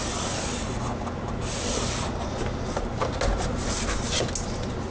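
Felt-tip marker drawn along a plastic drafting triangle on vellum: two short scratchy strokes in the first two seconds. Then light clicks and taps as the triangle is shifted on the drafting board.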